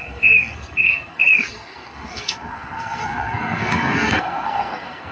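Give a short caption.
Small birds chirping.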